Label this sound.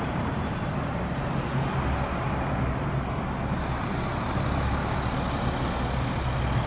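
fire engine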